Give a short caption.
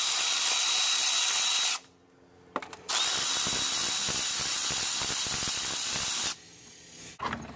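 Cordless power ratchet running in four long bursts with brief starts between, spinning out the 10 mm nuts that hold the engine shield, its motor giving a steady high whine.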